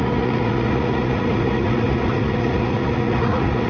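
Egg incubator running with a steady hum of several constant tones over a faint hiss.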